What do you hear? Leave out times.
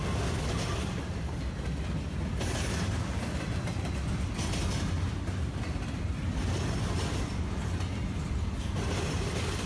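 Empty intermodal well cars of a freight train rolling past close by: a steady rumble of steel wheels on rail.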